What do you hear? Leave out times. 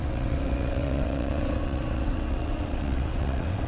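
Triumph Tiger 900 Rally Pro's three-cylinder engine under way, its note rising and falling with the throttle and climbing in pitch several times as the bike accelerates, over a steady low rumble.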